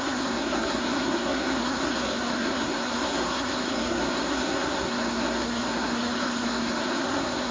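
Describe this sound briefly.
Vallee Sawmills Green Monster Wide portable bandsaw mill running steadily as its engine-driven band blade cuts through a wide maple log. A constant engine hum sits over a hiss of cutting, with no starts or stops.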